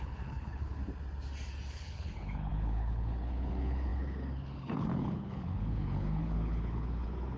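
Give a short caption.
Diesel semi-truck engines running loud and low as the big rigs pull away and pass close by, one after another.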